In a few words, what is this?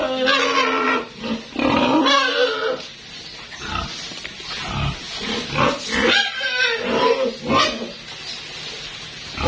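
pig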